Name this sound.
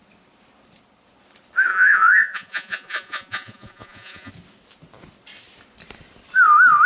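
whistling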